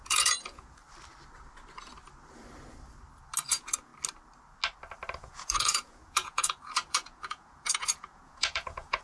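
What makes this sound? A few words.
hand tools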